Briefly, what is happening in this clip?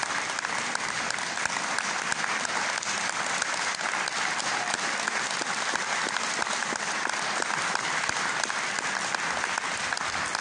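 Audience applause: dense, steady clapping.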